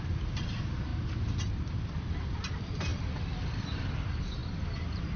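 Busy market street ambience: a steady low rumble, with scattered short clinks and clatter over it.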